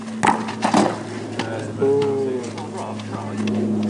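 A football kicked from the penalty spot: a sharp thump of the boot on the ball, then about half a second later a second, slightly louder bang as the ball strikes something at the goal end. About two seconds in, a short voiced call is heard.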